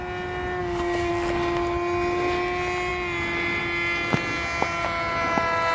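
X-UAV Bobcat RC plane's motor and propeller buzzing steadily as it flies, the pitch dipping slightly about half a second in. A couple of faint clicks in the second half.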